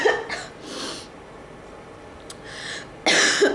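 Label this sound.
cough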